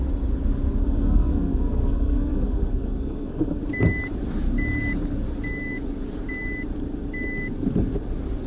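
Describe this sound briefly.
Car engine and road noise heard from inside the cabin as the car drives.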